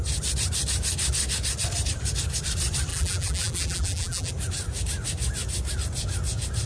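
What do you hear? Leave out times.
Small bristle brush scrubbing a stone headstone and its carved lamb, in bouts of quick, light back-and-forth strokes with short pauses between, over a steady low rumble.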